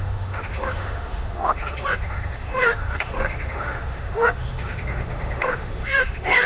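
A chorus of frogs croaking: many short, overlapping calls a few times a second, over a steady low rumble.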